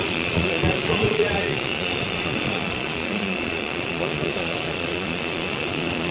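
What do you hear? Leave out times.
Running noise of a moving suburban electric train heard through an open carriage door: steady rumble of wheels on rails with a continuous high squeal.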